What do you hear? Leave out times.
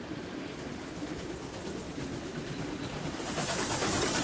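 Red wooden passenger carriages of a steam train rolling past with a steady rumble and wheel clatter over the rail joints.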